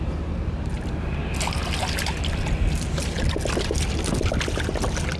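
Water splashing and trickling at a rocky waterline, with scattered small clicks and knocks starting about one and a half seconds in, as a small sea bass is brought down to the water to be released.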